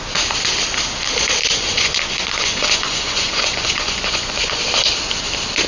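Paper sachet of vanilla sugar crinkling as it is tipped and shaken, the sugar pouring out in a thin stream: irregular sharp crackles over a faint hiss, starting about half a second in.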